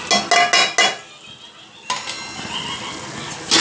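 A steel cup knocks four times on an aluminium pressure cooker to tip curd out. Near the end a spoon starts stirring and scraping through the masala in the pot.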